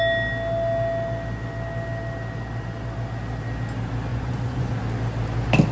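Singing bowl ringing out after a single strike, a low tone with a few higher overtones fading away over about three to four seconds. Near the end comes a brief, louder voice-like sound.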